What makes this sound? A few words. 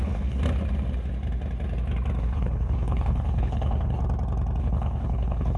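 motorcycle engine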